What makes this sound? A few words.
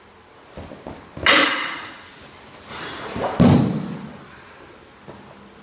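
body fall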